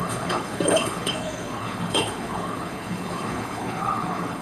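A glass mixing bowl holding dough clinking lightly a few times, about one and two seconds in, as the dough is handled in it.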